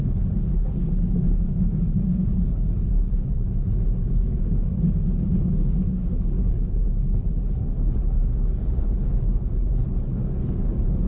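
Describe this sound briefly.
Car driving on a paved road, heard from inside the cabin: a steady low rumble of engine and tyres.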